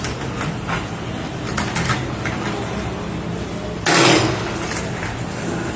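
A food container being handled and rummaged in by hand: a string of small knocks and clinks, with one louder, sharper clatter about four seconds in.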